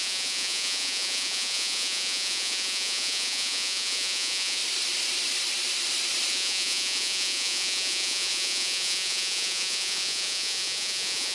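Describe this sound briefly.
TOS Svitavy PWR 422 double-shaft multi-rip saw running without wood, a steady loud high-pitched hiss from its spinning saw shafts with its chain-driven caterpillar feed track turning.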